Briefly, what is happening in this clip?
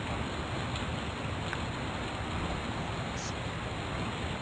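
Steady, loud hiss of background noise with no changes.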